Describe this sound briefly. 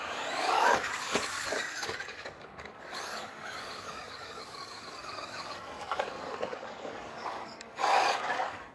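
Electric motor of a Traxxas Rustler VXL radio-controlled truck whining as it drives about, the pitch rising and falling with its speed.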